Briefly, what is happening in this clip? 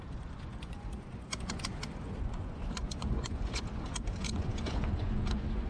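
Wind noise on the microphone and tyre noise while riding a bicycle along a paved path, with a steady low hum.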